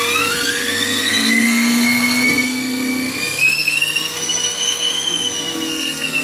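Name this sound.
vacuum cleaner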